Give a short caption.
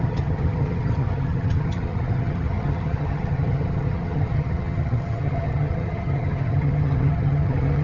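Tractor's diesel engine running steadily at about 1,600 to 1,700 rpm while driving, heard from inside the cab, with a few faint clicks over the engine hum.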